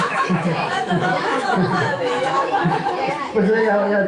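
Several people talking at once in a large room: a babble of overlapping voices.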